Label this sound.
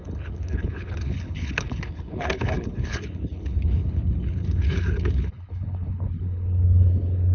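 low hum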